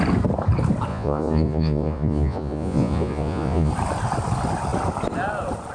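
Wind buffeting the microphone of a moving open vehicle, a loud steady rumble with road and vehicle noise underneath.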